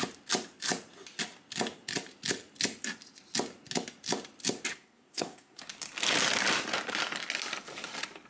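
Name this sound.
knife chopping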